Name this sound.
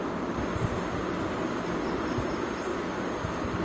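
insect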